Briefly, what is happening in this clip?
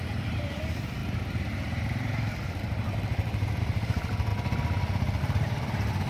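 Several motorcycle engines running at low revs, with a crowd's voices over them.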